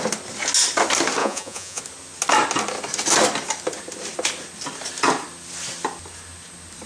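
Cast metal intake manifold knocking and scraping against the engine as it is worked into place by hand: a string of irregular clunks and clicks, about five of them louder.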